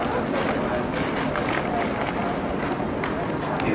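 Classroom recording during a lull: a steady background hiss with faint, indistinct voices and a few light clicks.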